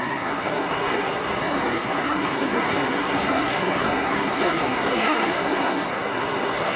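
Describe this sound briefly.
Container train of brand-new flat wagons rolling past close by, its wheels giving off a steady squeal of several high tones over the rolling rumble of the wagons. The squeal comes from the new wagons.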